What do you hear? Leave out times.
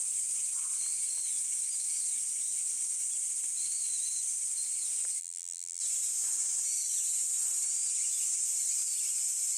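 Steady high-pitched chorus of insects, like crickets, with short high chirps repeating throughout.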